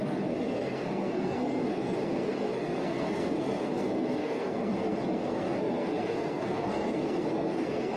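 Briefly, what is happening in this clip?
Passenger coaches of a State Railway of Thailand train rolling past, a steady loud noise of wheels running on the rails.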